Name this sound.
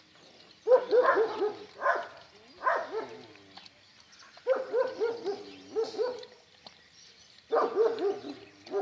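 dog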